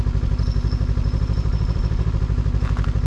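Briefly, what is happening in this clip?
Small vehicle engine running at a steady pitch while travelling across the ice, heard from on board.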